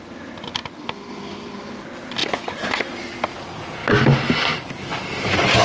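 A shrink-wrapped hockey card box being picked up and handled: a few faint clicks early on, then a sharp knock about three and a half seconds in, followed by rustling of the plastic wrap.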